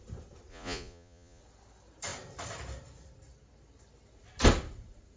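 A gas oven door opening with a click, a cake tin being slid onto the oven shelf with a scraping sound, then the oven door shut with a loud thud near the end.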